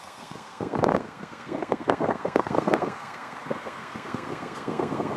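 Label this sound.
traffic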